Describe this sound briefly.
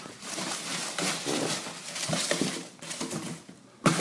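Packing peanuts rustling and squeaking in a cardboard box as a ferret burrows and thrashes through them.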